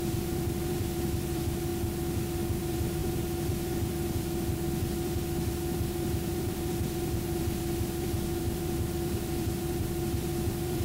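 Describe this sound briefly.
Playback noise from a blank stretch of videotape: a steady hum with one held tone over faint hiss.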